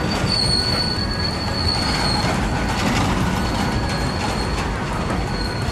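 Freight train of tank wagons rolling past close by: a steady rumble of wheels on the rails, with a thin, high-pitched squeal held throughout.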